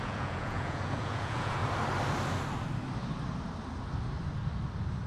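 Jet engines of a business jet climbing out after take-off, a steady rumbling roar. It swells about one and a half seconds in, then slowly fades as the aircraft draws away.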